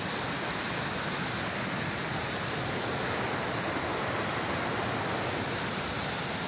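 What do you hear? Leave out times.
Waterfall cascading over rocks into a pool: a steady rush of falling, churning water.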